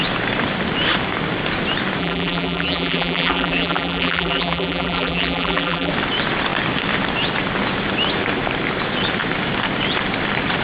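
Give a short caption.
Outdoor forest background: a steady hiss with many faint, irregular ticks and short high chirps scattered throughout.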